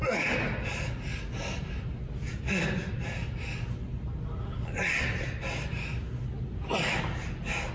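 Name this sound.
breathing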